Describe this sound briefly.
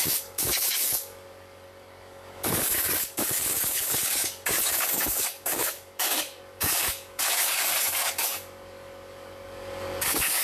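Handheld compressed-air gun blasting into the opened CNY E900 embroidery machine to clear out the dirt that made its touch screen unresponsive.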